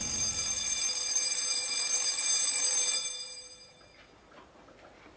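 A bright ringing metallic tone with many overtones starts suddenly, holds for about three seconds and then dies away. A few faint clicks follow.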